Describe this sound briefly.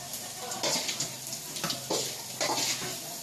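Large kitchen knife slicing on a round wooden chopping block.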